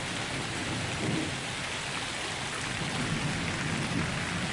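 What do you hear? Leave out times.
Steady rain falling on pavement and lawns during a thunderstorm.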